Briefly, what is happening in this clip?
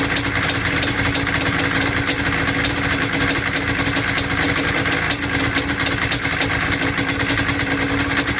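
Ski-Doo Blizzard 9500 snowmobile engine starting.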